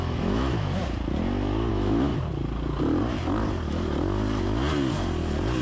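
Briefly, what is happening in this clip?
Off-road racing dirt bike engine heard on board, revving up and down continuously as the rider works the throttle and gears through a trail section.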